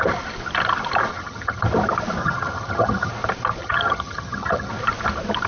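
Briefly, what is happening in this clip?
Double-bladed kayak paddle dipping into and pulling through the water, with irregular splashes and drips from the blades.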